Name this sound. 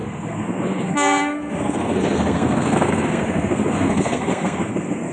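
passenger train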